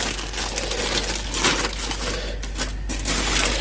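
Thin clear plastic bag crinkling and crackling irregularly as it is handled, with one sharper crackle about one and a half seconds in.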